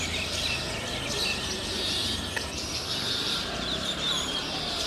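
Many small birds chirping and twittering over a steady low background hum, with a single sharp click about two and a half seconds in.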